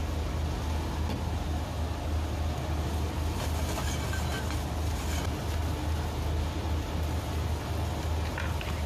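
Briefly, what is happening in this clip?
Food sizzling in a frying pan over a steady low hum.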